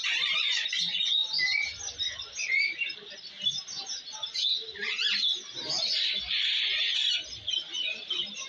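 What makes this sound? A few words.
parakeet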